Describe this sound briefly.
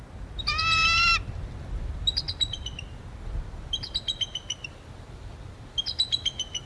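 Bald eagles calling: high, piping chatter in repeated bouts. Several loud, strained notes are mixed with runs of short falling chirps, over a low rumble of wind on the microphone.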